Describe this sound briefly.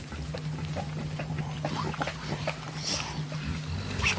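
Mountain gorillas making short, soft calls.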